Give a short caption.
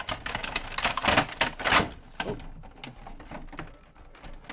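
Clear plastic packaging tray crinkling and crackling as an action figure is worked out of it.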